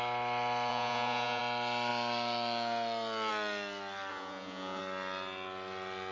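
Desert Aircraft DA-150 two-cylinder two-stroke gas engine of a giant-scale RC biplane running at high power in a low pass. Its pitch drops smoothly about two and a half to four and a half seconds in as the plane goes by and heads away.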